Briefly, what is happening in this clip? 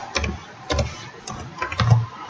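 Computer keyboard keystrokes.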